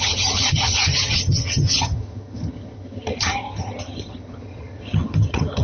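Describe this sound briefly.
A brush scrubbing a red Nike Huarache sneaker in quick back-and-forth strokes.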